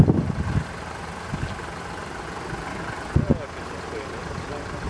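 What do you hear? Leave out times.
Vehicle engines idling steadily, with indistinct voices.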